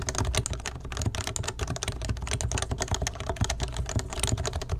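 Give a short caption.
Continuous typing on a Leopold FC660C keyboard with Topre switches: a dense, steady stream of keystrokes, pausing briefly a couple of times.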